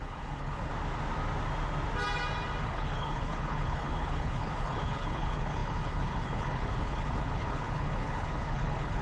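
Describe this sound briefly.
Steady low rumble of a vehicle engine running at an airport curbside, with a faint steady whine, over traffic noise.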